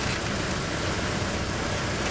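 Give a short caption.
Single-engine light aircraft's piston engine and cabin noise heard from the cockpit while landing: the engine runs steadily.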